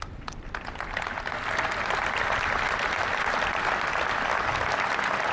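Audience applause: a few scattered claps at first, building to steady clapping by about one and a half seconds in.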